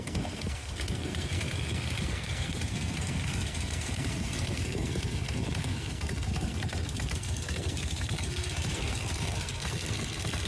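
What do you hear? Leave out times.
Custom Harley-Davidson V-twin chopper engines idling steadily.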